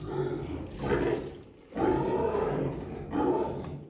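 Pig grunting: a run of rough, drawn-out grunts, several in a row.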